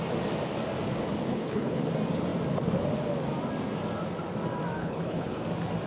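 Boat engines running with the wash of waves and wind buffeting the microphone, a steady low drone under a rushing hiss.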